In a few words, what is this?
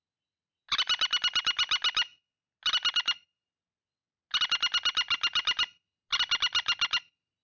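woodpecker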